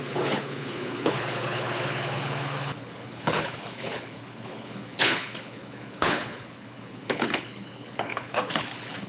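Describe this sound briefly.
Kitchen handling noise.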